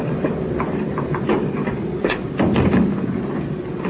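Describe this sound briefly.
A single-engine aircraft engine running steadily on the ground.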